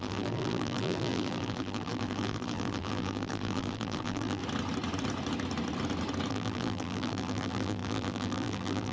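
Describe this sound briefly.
Drag-racing car engine running steadily at idle.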